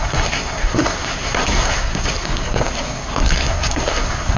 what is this
Sound effects > Human sounds and actions
FEETHmn-Exterior worn sneakers on old, rickety, wooden boardwalk over marshland, walking pace QCF Gulf Shores Alabama Zoom F3 with Rode NTG2
worn sneakers on old, rickety, wooden boardwalk over marshland, walking pace